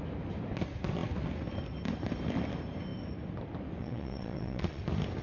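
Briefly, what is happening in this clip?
Aerial fireworks going off in a continuous barrage of deep rumbling booms.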